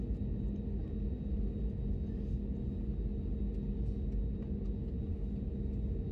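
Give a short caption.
Airbus A321neo cabin sound while taxiing: a steady engine drone with a constant low hum and a low rumble, unchanging throughout, with a few faint clicks.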